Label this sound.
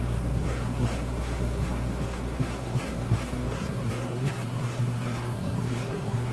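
clicking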